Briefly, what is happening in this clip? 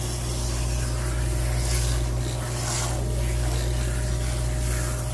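Salon shampoo-bowl hand sprayer running, water spraying onto the hair and into the bowl to rinse out the shampoo.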